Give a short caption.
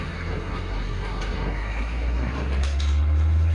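A loud, steady low rumble with people talking in the background.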